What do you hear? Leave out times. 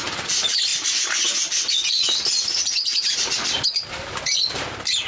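Many lovebirds chattering and chirping without a break, with repeated wing flapping from birds crowded in a small wire carrier cage.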